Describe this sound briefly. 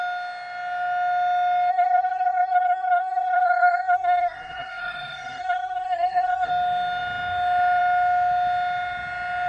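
Federal Signal 2001-SRNB single-tone chopper siren sounding a steady Alert signal.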